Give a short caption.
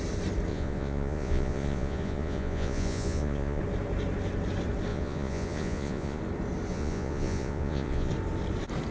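Boat's engine idling steadily under wind rushing over the microphone.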